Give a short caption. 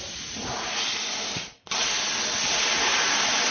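Plasma cutter cutting through rusty 2-7/8 inch steel pipe: a loud, steady hiss of the arc and air in four long runs.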